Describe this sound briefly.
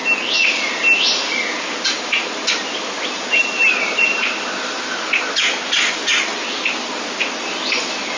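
A songbird singing.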